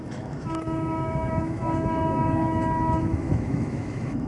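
Horn of an approaching Indian Railways express train's locomotive sounding twice, a short blast and then a longer one, over the low rumble of the oncoming train.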